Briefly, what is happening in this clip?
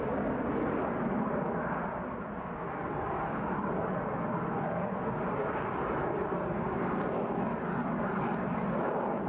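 Jet engines of an F/A-18 Hornet fighter in display flight.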